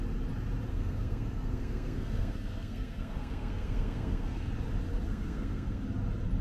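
Shuttle bus engine running steadily as the bus drives along, a low drone with road noise, heard from inside the bus.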